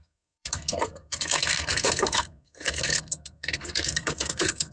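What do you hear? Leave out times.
Crackling and crinkling of a blind-box toy pouch being handled and torn open, in several bursts of quick, sharp clicks with brief silent gaps between them.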